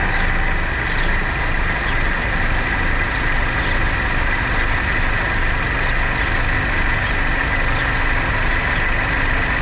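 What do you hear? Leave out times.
Car engine idling at a stop.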